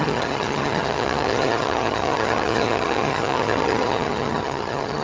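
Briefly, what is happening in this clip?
Freight train rolling past, its steel wheels running and clattering on the rails.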